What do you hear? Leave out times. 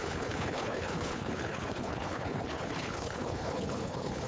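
Go-kart's Predator 212 single-cylinder engine running under way, a steady engine note whose pitch steps up and down several times as the throttle changes, over a steady rush of wind and road noise.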